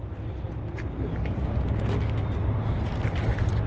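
Steady low rumble of an idling vehicle engine, with a few faint clicks.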